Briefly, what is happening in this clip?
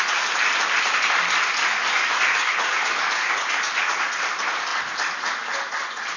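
An audience of seated dinner guests applauding.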